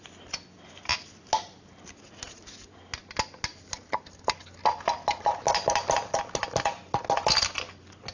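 Rapid metal-on-metal tapping and clinking from knocking a connecting rod and piston up out of a cylinder bore of a Toyota 2AR-FE aluminum engine block. A couple of single knocks come first, then quick ringing strikes, densest in the middle. The piston is stuck fast, which is taken for rust hanging it up.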